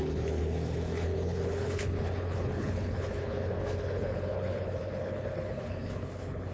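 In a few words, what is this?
siren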